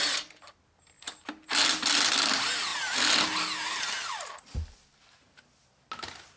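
Cordless impact wrench spinning lug nuts off a wheel in several short runs. The strongest run is about two seconds in, with a whine that wavers as the already-loosened nuts run off the studs.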